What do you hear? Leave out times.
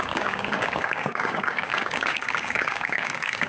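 A group of people clapping: steady, dense applause.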